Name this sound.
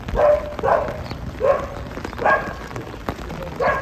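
dog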